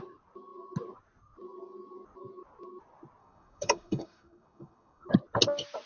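Scattered sharp clicks and taps of computer keys and a mouse, picked up by an open microphone on a video call, over a faint hum that keeps breaking off. There is a short hiss near the end.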